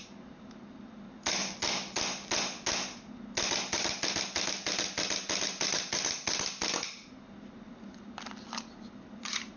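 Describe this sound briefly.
Tokyo Marui Hi-Capa 1911 gas blowback airsoft pistol firing. About five spaced shots come first.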